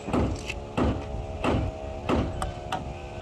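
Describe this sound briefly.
Claw hammer driving nails into timber.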